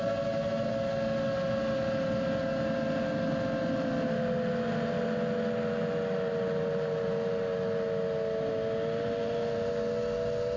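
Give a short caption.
FPV quadcopter's electric motors and propellers whining steadily over a rush of air, with the pitch drifting slowly with throttle.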